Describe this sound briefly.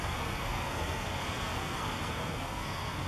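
Steady, even hum of distant road traffic, with no single event standing out.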